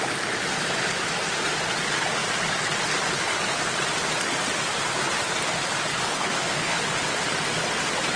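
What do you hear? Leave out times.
Stream water rushing over rocks.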